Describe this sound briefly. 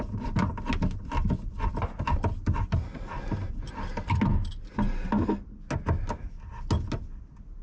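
Tools and hardware being handled during an installation: a long run of irregular clinks, clanks and knocks.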